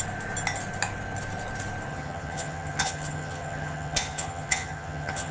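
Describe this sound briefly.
Steel spoon stirring boiled corn kernels coated in cornflour in a glass bowl, with irregular light clinks of the spoon against the glass.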